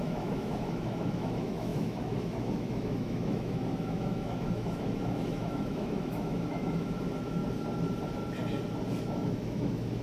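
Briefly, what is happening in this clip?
Electric LRT Line 2 train running on its elevated track, heard from inside the carriage.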